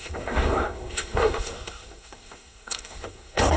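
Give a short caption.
Metal hand tools and screwdrivers clinking and clattering on a workbench, in a series of separate knocks and short rattles.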